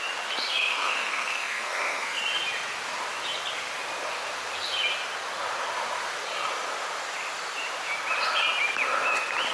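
Outdoor forest ambience: steady background noise with scattered short bird chirps.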